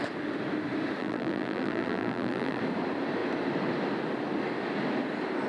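Steady rumble and rushing noise inside a metro train car as the train comes into a station.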